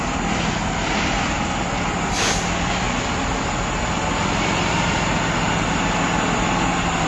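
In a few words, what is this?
truck engine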